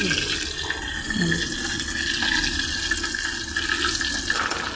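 Chicken pieces deep-frying in hot oil in a small pot, a steady sizzle and bubble; the chicken is cooked through and ready to come out.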